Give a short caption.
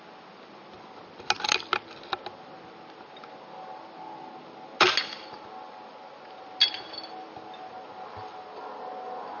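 Air rifle shots.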